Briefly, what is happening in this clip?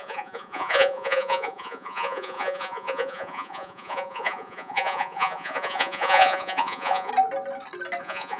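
Chimes tinkling: many short ringing notes at different pitches struck irregularly and overlapping.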